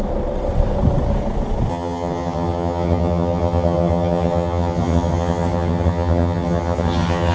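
Parked police car's engine idling steadily, an even low hum.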